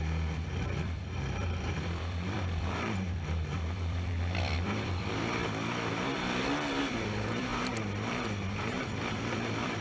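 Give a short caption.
Race quad's engine running hard on a trail, heard from on board, its revs rising and falling with the throttle.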